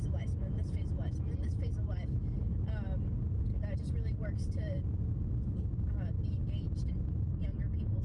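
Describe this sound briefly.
Steady low rumble of road and engine noise inside a car's cabin while it is driven, heavy enough to sit under a person talking.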